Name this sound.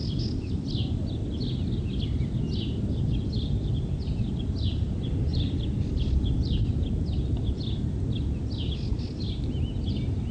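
bird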